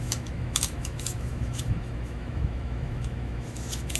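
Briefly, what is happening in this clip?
Scattered light clicks and ticks of paper craft materials being handled, over a steady low hum.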